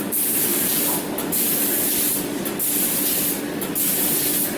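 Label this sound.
spray gun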